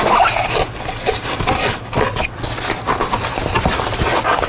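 Cardboard box being opened by hand: the lid scraping and rubbing as it is lifted, then a foam sheet inside handled, with scattered small taps and rustles.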